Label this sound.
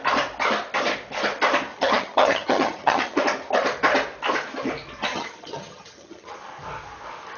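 puppy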